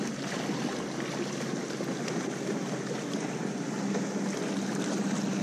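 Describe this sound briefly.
Lake water lapping and splashing against a rocky shoreline.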